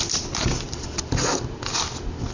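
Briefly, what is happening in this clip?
Trading cards and their pack wrappers being handled on a desk: scattered light clicks, taps and short rustles as cards are slid and flipped.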